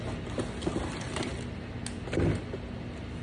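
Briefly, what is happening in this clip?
Packaging being handled: paper and cardboard inserts rustling, with two dull thumps.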